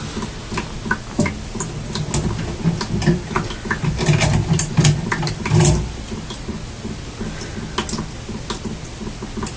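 Irregular small clicks and taps of hand tools and small metal parts being handled while wiring a well pressure switch, the loudest click about five and a half seconds in.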